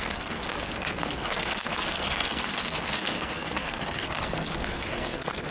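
Small homemade toy motorcycle built from soda cans driving across gritty ground: its small electric motor runs with a steady high hiss, and the wheels make scattered crackles and ticks on the grit. There is a sharp click at the very start.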